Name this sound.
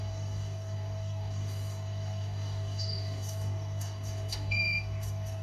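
electrical hum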